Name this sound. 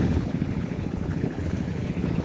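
motorcycle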